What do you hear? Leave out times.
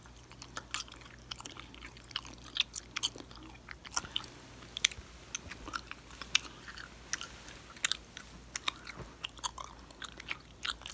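Popping gum chewed wetly close to the microphone.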